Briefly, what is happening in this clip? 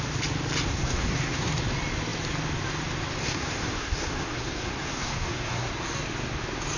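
Long-tailed macaques scuffling and wrestling on ground strewn with dry leaves.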